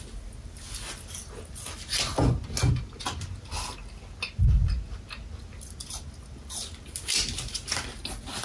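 Light handling of tableware: scattered small clicks and knocks of sauce pots and dishes on a metal room-service tray, with a dull thump about halfway through and a sharp click a little later.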